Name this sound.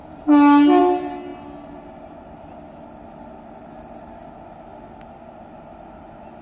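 train horn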